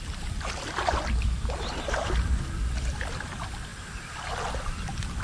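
Shallow water splashing and sloshing in irregular bursts as legs and hands move through a flooded rice paddy and a mesh net is dragged through the water, over a steady low rumble.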